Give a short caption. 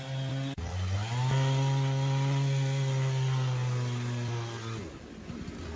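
Two-stroke chainsaw cutting into a large ironwood log, the engine running hard under load.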